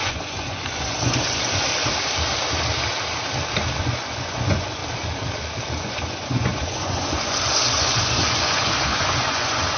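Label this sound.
frying oil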